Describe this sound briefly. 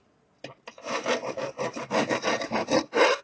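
A flat steel file rasps across a silver-brazed copper pipe joint, scraping off hardened borax flux. The strokes come in runs of quick passes with short pauses.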